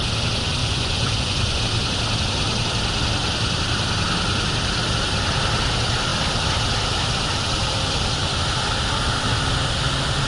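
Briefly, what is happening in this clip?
Steady outdoor background noise: a constant high-pitched hiss over a low hum, with no calls from the eagle on the nest.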